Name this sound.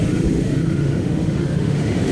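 motorcycle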